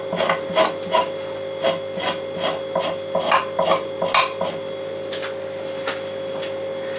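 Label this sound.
hide scraping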